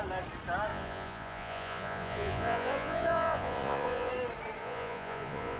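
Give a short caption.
A car's engine and road noise heard while driving, steady throughout.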